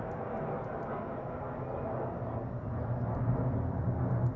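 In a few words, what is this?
rumble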